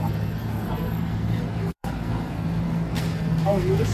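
Busy street ambience: a steady low traffic hum under faint chatter from people nearby. The sound cuts out to silence for a moment about halfway through.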